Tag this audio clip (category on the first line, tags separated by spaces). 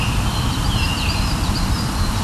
Soundscapes > Nature
field-recording natural-soundscape phenological-recording raspberry-pi soundscape